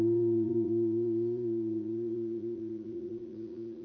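An electric guitar chord on a Comins GCS-1ES semi-hollow guitar left ringing out, its sustain fading slowly and steadily.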